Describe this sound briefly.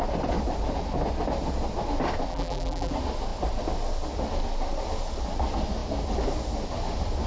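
Nilgiri Mountain Railway coach running along the metre-gauge track: a steady loud rumble with irregular clicks and clacks of the wheels over the rails.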